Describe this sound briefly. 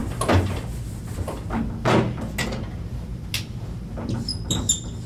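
A few separate swishing strokes against an easel board.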